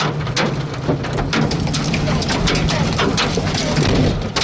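Rain and hail pelting down, with many irregular sharp hits over a steady low rumble.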